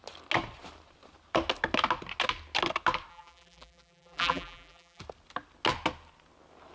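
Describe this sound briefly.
A wooden stick beaten and scraped against a tree trunk and branches, sharp cracks and knocks in irregular bursts with short pauses between them. This is raking a tree to imitate a bull elk thrashing it with his antlers.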